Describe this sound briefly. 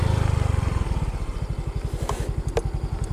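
Motor scooter engine idling with a fast, even putter after the bike pulls over and stops.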